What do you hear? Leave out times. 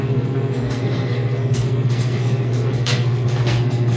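1991 Jeep YJ driving at a steady speed: a constant low drone of engine and drivetrain, with faint scattered ticks and rattles.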